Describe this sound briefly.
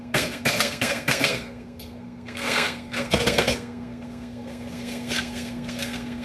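Typewriter keys striking in quick bursts of typing.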